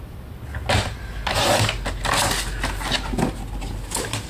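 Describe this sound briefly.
Sliding paper trimmer and cardstock being handled.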